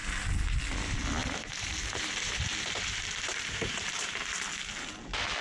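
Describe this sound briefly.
Bubble wrap bursting under a rolling car tyre: a dense crackle of many small pops.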